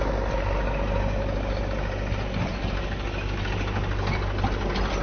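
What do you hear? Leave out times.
Diesel engines of a JCB 3DX backhoe loader and a Massey Ferguson tractor running steadily at a low rumble.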